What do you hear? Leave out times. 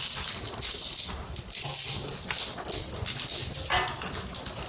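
Aluminium foil crinkling and rustling in short bursts as raw meat pieces are laid on it and handled, over a steady low rumble.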